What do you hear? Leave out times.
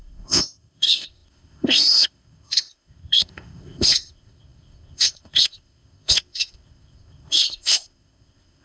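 Rail lure-call recording.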